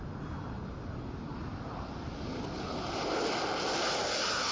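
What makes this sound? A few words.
jet engine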